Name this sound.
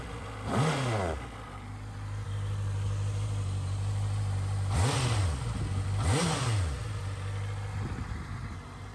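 motorcycle engine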